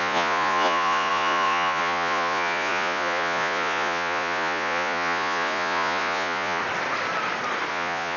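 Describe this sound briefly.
A large audience applauding at length, a dense steady clatter of many hands.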